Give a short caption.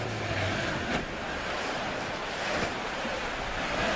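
Lada Niva 4x4 ploughing through a deep flooded track: water splashing and rushing around the wheels over the engine's low running drone.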